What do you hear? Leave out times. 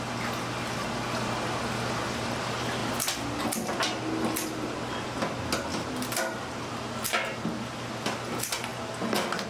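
A king crab being handled in a perforated stainless steel steamer basket: scattered knocks and clatter of shell and metal over a steady rushing, watery kitchen noise.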